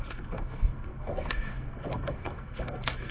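Small waves lapping and slapping against the hull of a small boat, with scattered light ticks and a knock right at the start.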